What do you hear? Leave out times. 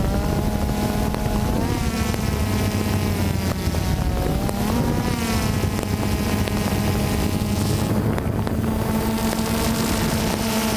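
Quadcopter drone's electric motors and propellers whirring close to the microphone, the pitch swooping up and down again and again as the motors change speed.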